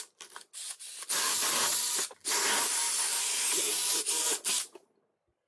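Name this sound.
drill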